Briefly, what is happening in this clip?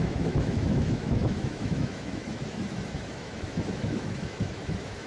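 Thunder.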